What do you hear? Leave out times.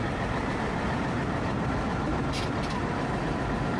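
Scania 112 truck's 11-litre straight-six diesel running as it tows a box trailer slowly past at close range.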